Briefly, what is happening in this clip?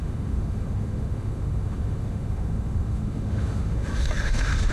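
An engine droning at a steady low pitch that wavers slightly, over a constant low rumble.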